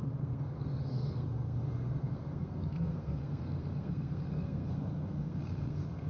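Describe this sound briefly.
Steady low outdoor rumble with no clear events.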